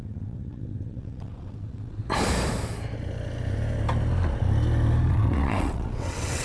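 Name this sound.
rustling brush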